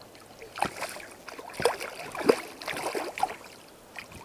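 A string of short water splashes as a large grayling is netted from the river.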